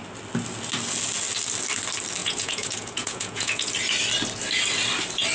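Cooking oil sizzling and crackling with many small pops in a black iron kadhai over a wood fire as it heats. It starts about a second in.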